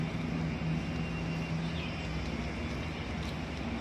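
A vehicle engine running steadily: a continuous low hum with an even background noise.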